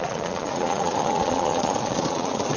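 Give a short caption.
Gauge 1 live-steam tank locomotive running past with a goods train: fast, even steam exhaust beats and hiss over the clatter of small wheels on the rails.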